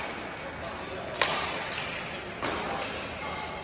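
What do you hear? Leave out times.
Badminton rackets striking a shuttlecock during a doubles rally.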